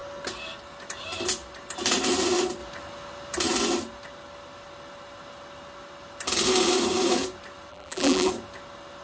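MIG welding arc crackling in six short bursts of half a second to about a second each: stitch welds along a butt weld in thin steel from an IGBT MIG 180 inverter welder running 0.6 mm wire.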